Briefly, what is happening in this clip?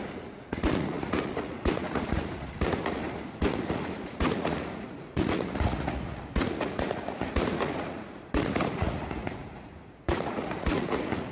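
Aerial fireworks going off in rapid succession.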